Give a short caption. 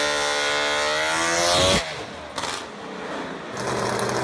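Custom 3.6-litre two-stroke V8 in a gutted Volvo 122 Amazon, revved hard again and again, its pitch climbing and dropping with each rev and with sharp pops between revs.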